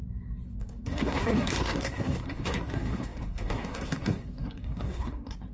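Rustling and small clicks of yarn skeins and their labels being handled and shuffled, busiest for a few seconds and then fading, over a steady low room hum.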